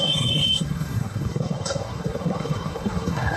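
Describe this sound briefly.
Motorcycle engine running steadily while riding, a low even pulsing throughout.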